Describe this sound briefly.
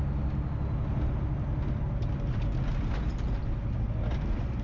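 Semi truck's Detroit Diesel 12.7 engine running at a steady cruise, heard from inside the cab as a constant low drone, with faint scattered rattles.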